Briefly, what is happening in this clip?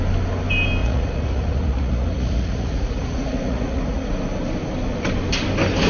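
Hyundai crawler excavator's diesel engine running steadily under hydraulic load while the bucket digs.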